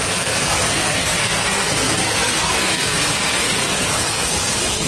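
Small waterfall splashing down artificial rockwork: a steady rush of falling water.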